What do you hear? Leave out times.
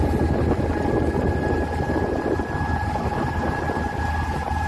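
An open tour boat's engine running steadily, heard from on board: a low drone with a steady whine above it.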